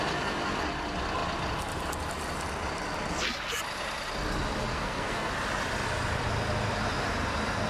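Street traffic at a bus stop: a steady wash of vehicle noise, with a low engine rumble growing louder about halfway through as a heavy vehicle nears. A brief high sound falling in pitch is heard about three and a half seconds in.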